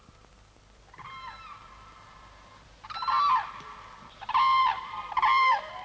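Wild geese honking: a series of about five calls, the three in the second half loudest.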